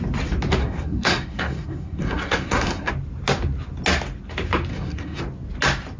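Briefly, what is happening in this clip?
Hard plastic clacks and knocks of white perforated stackable storage baskets being handled and set one on top of another. There are about a dozen separate sharp knocks.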